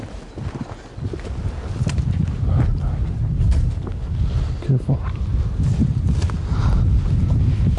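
Footsteps of people walking through dry weeds and brush, with scattered short rustles and snaps. Under them is a loud, uneven low rumble on the microphone that swells from about one and a half seconds in.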